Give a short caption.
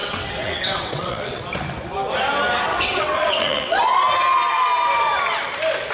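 Basketball dribbled and bouncing on a hardwood gym floor during a game, mixed with indistinct voices of players and spectators calling out, all echoing in the large gymnasium.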